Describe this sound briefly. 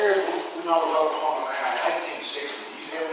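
A man speaking, giving a lecture to an audience in a room.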